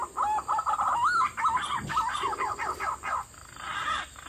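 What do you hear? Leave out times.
A bird calling.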